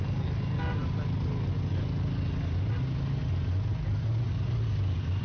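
Engine of a modified off-road 4x4 idling close by, a steady low-pitched running sound that wavers slightly in pitch partway through.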